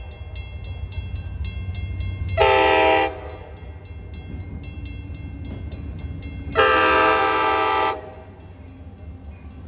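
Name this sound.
train horn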